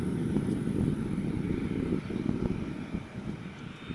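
Boeing 787-9 jet engines at taxi power, heard from a distance as a low, uneven rumble.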